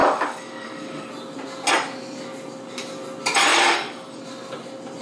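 Metal measuring spoons clinking against bowls and dishes: three short clatters, the third a longer rattle about halfway through, over a faint steady hum.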